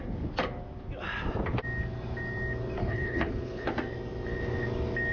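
A few sharp metal clicks and knocks as the steel hinge pin on an end dump trailer's swing tailgate is worked loose, over a steady idling truck engine. From about two seconds in, a vehicle's backup alarm beeps at a steady pace, roughly three beeps every two seconds.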